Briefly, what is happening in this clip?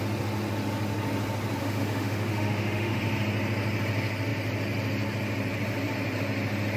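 Single-engine light aircraft's engine and three-blade propeller running steadily in cruise flight, a constant low drone heard inside the cockpit.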